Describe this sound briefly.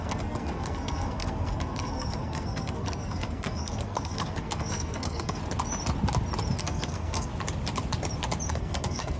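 A carriage horse's hooves clip-clopping on cobblestones as the horse-drawn carriage comes closer.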